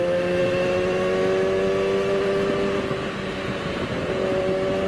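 Sport motorcycle engine running under light throttle while cruising, its note rising slowly, over steady road and wind noise.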